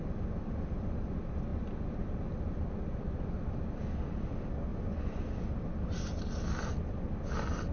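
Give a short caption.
Steady low rumble of a parked Hino truck's diesel engine idling, heard from inside the cab.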